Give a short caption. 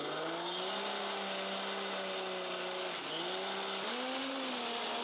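Diesel rail dragster engine held at high revs at the starting line, its pitch stepping up, dipping and recovering, while a high turbocharger whistle rises and holds.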